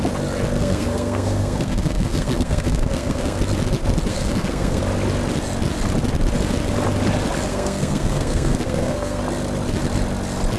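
Fishing boat's outboard motor running steadily at trolling speed, an even hum, with wind and water noise.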